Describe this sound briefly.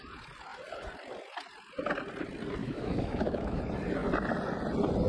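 Giant Reign E+ electric mountain bike riding fast down a dirt forest trail: wind rush on the camera microphone with tyre and frame rattle.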